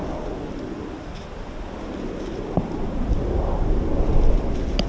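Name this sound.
wind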